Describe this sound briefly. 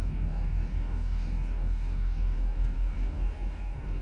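Steady low rumble of a boat's engine running under way, heard from on board.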